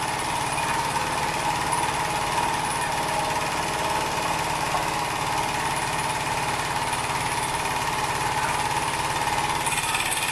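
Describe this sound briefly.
Wilesco D20 toy steam engine running steadily at a fast, even rhythm: the puffing of exhaust steam and clatter of its piston, crank and flywheel.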